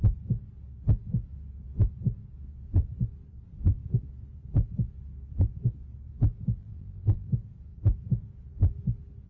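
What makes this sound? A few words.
thumping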